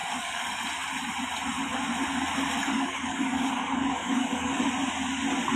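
Diesel engine and hydraulics of a JCB tracked excavator running steadily while it digs and lifts its bucket.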